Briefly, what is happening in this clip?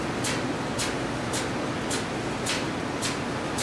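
Steady machinery drone of a ship's engine room.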